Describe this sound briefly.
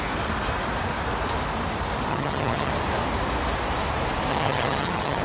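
Steady city street noise: a continuous low traffic rumble with a couple of faint knocks.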